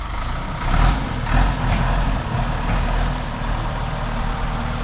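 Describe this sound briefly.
A vehicle engine running steadily at low revs.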